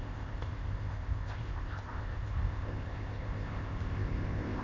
Children playing and chatting. The sound of motorbikes, cars and buses near by. The square is situated next to Agoniston Politechiniou street.
Kerkira, Greece, 16 April 2019, ~12:00